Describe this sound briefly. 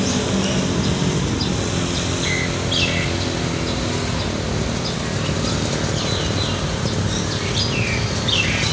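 Outdoor ambience.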